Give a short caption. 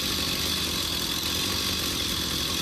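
Backpack brush cutter's small petrol engine idling steadily while its carburetor idle-speed screw is adjusted, bringing the idle down so the centrifugal clutch stays disengaged and the cutting blade no longer spins at idle.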